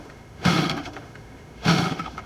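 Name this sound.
radial engine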